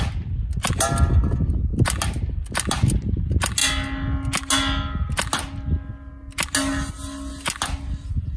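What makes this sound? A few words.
air rifle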